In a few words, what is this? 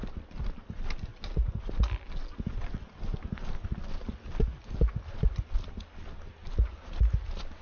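footsteps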